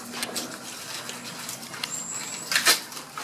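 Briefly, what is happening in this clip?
Piglets and their sow feeding on banana leaves: irregular crackling and rustling of leaves as they chew and root.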